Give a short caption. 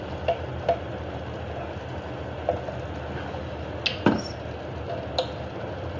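Cooking utensils stirring greens in a pan, knocking and scraping against it at irregular moments over a steady hiss.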